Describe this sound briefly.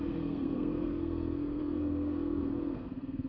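Dirt bike engine running under the rider at trail speed.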